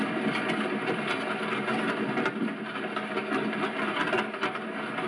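Horse-drawn carriage in motion: a steady rumble and rattle with irregular clatter throughout.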